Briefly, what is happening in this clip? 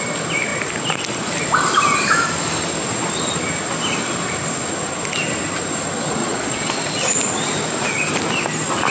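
Tropical rainforest ambience: a steady high-pitched insect drone runs underneath many short bird chirps and calls.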